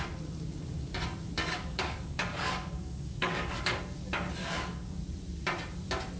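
Metal spatulas scraping and clacking against a hot steel flat-top griddle as rice and onion are chopped and turned, a run of irregular scrapes and taps over the sizzle of frying food.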